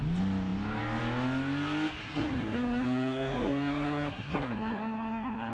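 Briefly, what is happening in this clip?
Race car engines at hard throttle on a circuit.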